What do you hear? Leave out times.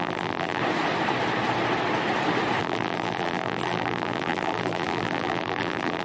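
A steady, even rushing background noise.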